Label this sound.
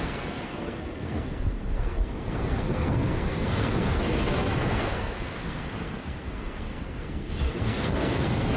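ocean waves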